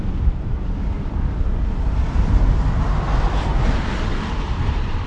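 Wind buffeting the microphone with a steady low rumble, while a hiss of traffic on the wet road swells in the middle and fades again.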